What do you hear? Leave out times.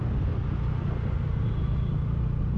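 Riding a scooter slowly in dense city traffic: a steady low rumble of engine, road and wind noise on the camera microphone.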